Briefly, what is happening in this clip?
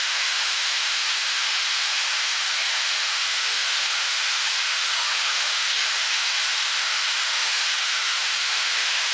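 Park fountain's tall water jet spraying and falling back into its basin, a steady, even splashing hiss.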